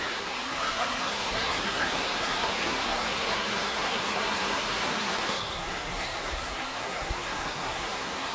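Bush ambience: a steady rushing background with a few faint, short bird calls scattered through it. The hiss changes in tone about halfway through.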